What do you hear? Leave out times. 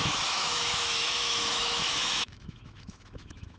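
Oscillating multi-tool running against the fiberglass in the corner of a boat transom, in edited clips that start and stop abruptly.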